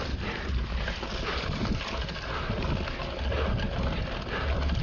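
Mountain bike rolling fast along a dirt forest trail, tyres on dirt and dry leaves, with wind rumbling on the mounted camera's microphone and scattered knocks as the bike goes over bumps.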